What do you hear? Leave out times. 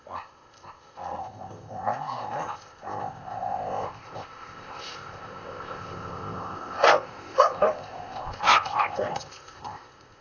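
Two dogs playing rough with each other, growling.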